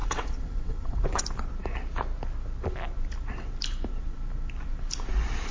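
A mouthful of red wine being sipped and worked around the mouth to taste it: a string of short, irregular wet slurps and mouth noises.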